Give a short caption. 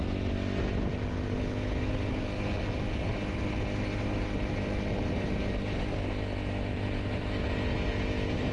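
Motorcycle engine running under way.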